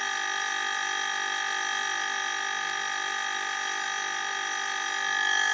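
Refrigerator compressor, used as a homemade air compressor, running steadily and pumping air into its tank to build up pressure. A steady high-pitched whine of several held tones, a little louder near the end.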